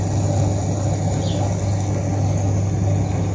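Steady low hum of a running aquarium pump over a faint even hiss.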